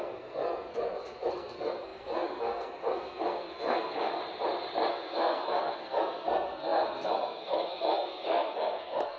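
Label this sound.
model train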